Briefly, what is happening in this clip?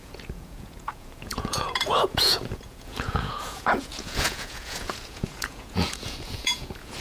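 Close-miked sounds of a man eating tortellini and sausage soup: slurps from the spoon, chewing, and wet mouth clicks and smacks.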